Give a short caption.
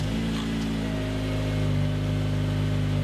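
The 2.4-litre four-cylinder engine of a Honda Accord starting: the starter cranks for a moment.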